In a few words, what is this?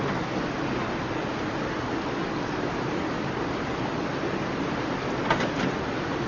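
video disc player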